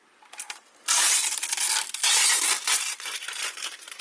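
Plastic wrapping on a graphics card crinkling and crackling as it is pulled and crumpled by hand. It is quiet at first, then loud, dense crinkling starts about a second in and trails off into smaller crackles.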